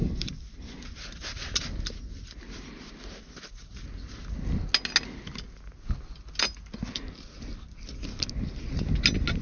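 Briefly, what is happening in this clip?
Metal clinks and scrapes of a hand flaring tool as its yoke and cone are fitted onto the clamping bar and screwed down to flare copper tubing.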